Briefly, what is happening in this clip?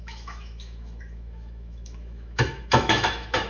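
Metal pots and pans clinking and knocking against the dishwasher's wire rack as they are loaded.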